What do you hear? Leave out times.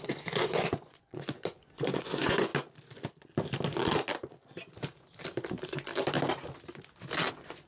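Packing tape being ripped off a cardboard box by hand in many short, irregular tears, with clear plastic wrap crinkling between them.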